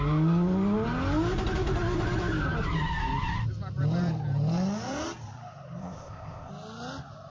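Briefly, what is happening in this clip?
Drift car engine revving hard, the revs sweeping up and falling back again and again, with tyres skidding and squealing.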